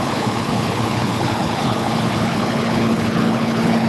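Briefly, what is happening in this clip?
Light aircraft's engine and propeller droning steadily, heard from inside the cockpit on approach, with an even rushing cabin noise underneath.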